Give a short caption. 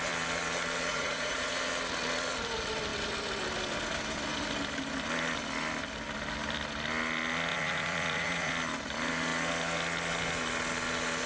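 Quad bike engine running as it is ridden, the pitch dropping several times as the throttle eases off and holding steady in between.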